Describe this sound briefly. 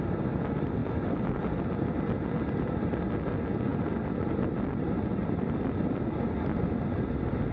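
Wind rushing over the camera microphone and tyre noise from a road bike coasting fast down a descent, a steady loud rush.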